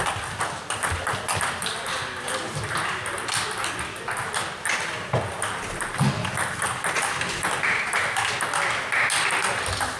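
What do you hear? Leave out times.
Table tennis balls clicking off bats and tables in rallies, the near table's strokes mixed with irregular ticks from other tables in play around the hall.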